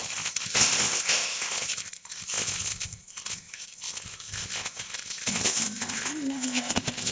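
Thin plastic crinkling and rustling close to the microphone in irregular spurts, with a few soft low thumps.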